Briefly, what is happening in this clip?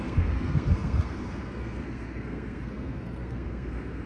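City street traffic: a steady rumble of passing cars and buses.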